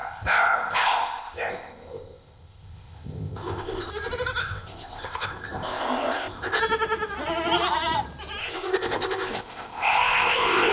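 Puppies yapping a few times, then goats bleating over and over in quavering calls. About ten seconds in, a louder, harsher elephant call starts.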